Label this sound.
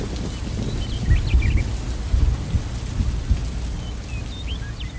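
thunderstorm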